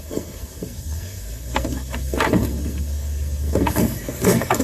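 Sharp metal clicks and scrapes of a screwdriver prying at the forward clutch snap ring in an aluminium transmission case, a few clinks coming close together near the end. A low steady hum runs under them for a couple of seconds in the middle.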